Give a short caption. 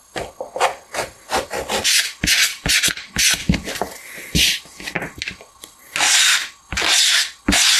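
The leather sole edge of a handmade shoe is scraped by hand with a piece of glass, in quick rasping strokes.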